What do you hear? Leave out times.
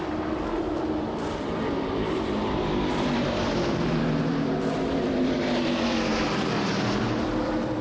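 NASCAR-style V8 stock cars running laps on the oval. Their engine note rises as a car comes on and drops as it passes.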